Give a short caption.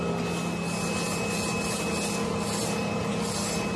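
Metalworking machinery in a wheel-hub factory, running steadily: a hum of several held tones over a continuous rough noise.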